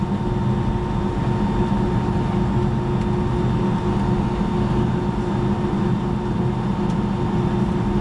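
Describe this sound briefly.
Steady cabin noise inside a Boeing 757-200 taxiing after landing: the engines running at low power and the air system hissing, with a steady low hum made of several fixed tones.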